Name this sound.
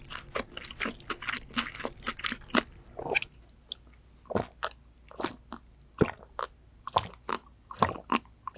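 chewing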